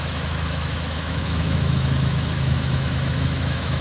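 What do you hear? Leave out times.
Ford Fiesta ST-2's turbocharged 1.6-litre four-cylinder engine idling steadily.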